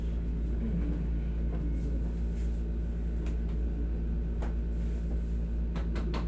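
Steady low hum of a wall-mounted air conditioner running in a small room, with a few faint clicks near the end.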